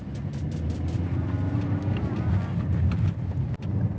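Hyundai Creta driving, heard from inside the cabin: a steady low hum of engine and tyres on a rough road, with a few brief knocks.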